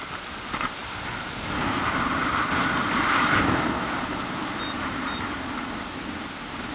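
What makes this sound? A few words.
wind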